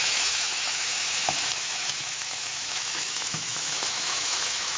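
Pork chops sizzling in hot oil in a frying pan as they are turned over with tongs: a steady spattering hiss with a couple of faint clicks.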